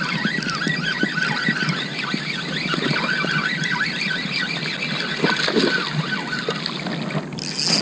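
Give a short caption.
Wind on the microphone and small waves lapping while a spinning reel is cranked to bring in a hooked speckled trout.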